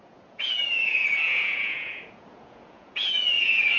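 A hawk screaming twice: two long, hoarse screams that start abruptly and fall in pitch, each about a second and a half long, the second beginning about three seconds in.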